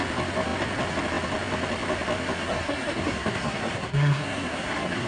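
Steady background hum and hiss of room noise, with a brief low tone about three and a half seconds in.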